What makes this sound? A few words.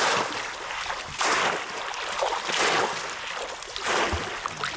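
water splashing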